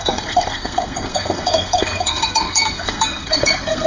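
A group of East Friesian dairy sheep eating grain from a feed trough: a busy, irregular patter of short clicks, knocks and clinks as their muzzles work the feed against the trough.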